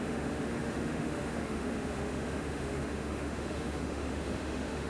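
Eicher 333 three-cylinder diesel tractor engine held at about 1400 rpm, belt-driving a mini rice mill that is hulling paddy; engine and mill run together as a loud, steady mechanical drone with a constant low hum.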